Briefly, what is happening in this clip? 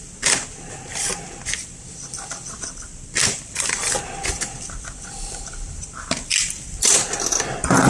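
Geiger counter clicking in short runs of rapid ticks.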